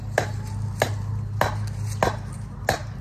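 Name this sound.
fencing work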